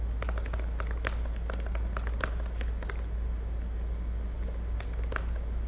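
Typing on a computer keyboard: quick, irregular key clicks in short runs, over a low steady hum.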